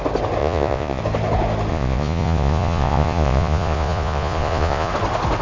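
Helicopter flying low past, its rotor blades chopping steadily over a steady engine hum that stands out most in the middle.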